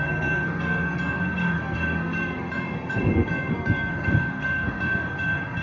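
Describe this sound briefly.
Railroad grade-crossing warning bell ringing steadily while a BNSF freight train approaches, its horn sounding several times.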